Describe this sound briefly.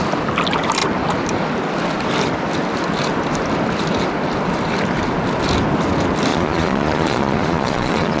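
Small waves lapping and wind over shallow sea water: a steady low hiss, with faint scattered clicks.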